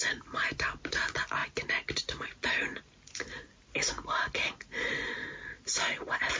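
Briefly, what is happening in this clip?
Soft whispered talking, close to the microphone, throughout. Many sharp little clicks from long fingernails tapping run through it.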